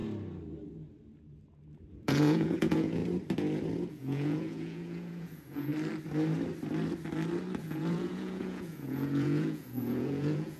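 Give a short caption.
Pickup truck engines revving hard during tyre-smoking burnouts.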